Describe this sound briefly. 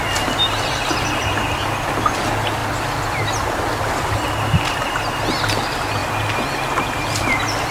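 Songbirds singing over a steady outdoor hiss of wind.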